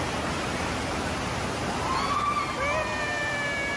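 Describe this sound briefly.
Steady rush of splashing water in an indoor water park.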